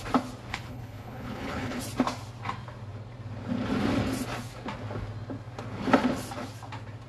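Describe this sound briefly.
Sewer inspection camera's push cable being pulled back through the drain line.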